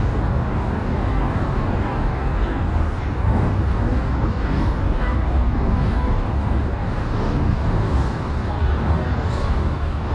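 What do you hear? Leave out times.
Steady low rumble of dense city traffic, with cars and city buses idling and moving close by. A few faint, short high beeps sound through it now and then.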